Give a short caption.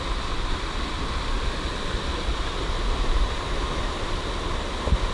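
Steady rushing of a rocky forest stream under a low rumble, with a few dull thumps.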